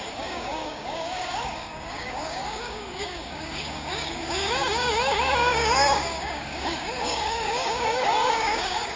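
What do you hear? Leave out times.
Several 1/8-scale nitro RC buggies racing, their small two-stroke glow engines whining and overlapping, each rising and falling in pitch as the cars accelerate and brake.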